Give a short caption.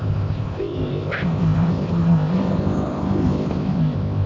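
A motor vehicle passes on the street over a steady rush of traffic noise.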